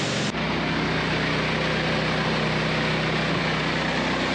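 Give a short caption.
Engine of a GrainBelt portable belt conveyor running steadily under load while it loads grain.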